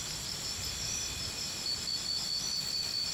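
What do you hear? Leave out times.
Insects chirping: steady high-pitched trills throughout.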